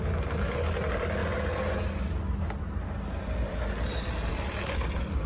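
A toy remote-control car's small electric motor whirring as it drives over artificial grass for about two seconds, over a low steady hum, with a faint click near the end.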